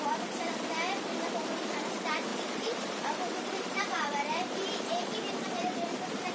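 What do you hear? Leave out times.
A girl's voice, over a steady background hiss.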